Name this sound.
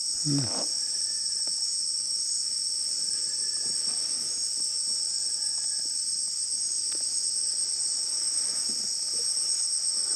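insects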